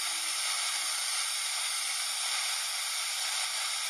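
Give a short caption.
Jio Phone's FM radio hissing with steady static through its small speaker: it is tuned to no station, as no nearby frequency was found.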